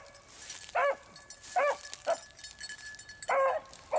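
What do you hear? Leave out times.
A single beagle baying while running a rabbit's track.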